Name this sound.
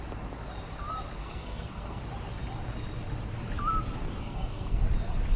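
wind and crickets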